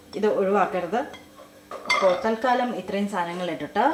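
A woman talking over the clatter of a plastic food processor bowl and lid being handled, with a sharp clink about two seconds in.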